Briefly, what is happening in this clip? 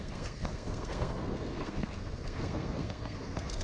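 Cube Nutrail mountain bike running fast down a dirt singletrack: a constant rumble of the tyres with scattered rattling knocks over bumps, under heavy wind noise on the microphone.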